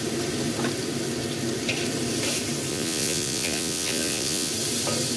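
Diced jicama sizzling in hot oil in a wok, stirred and tossed with a metal wok spatula that scrapes and clicks against the pan now and then, over a steady low hum.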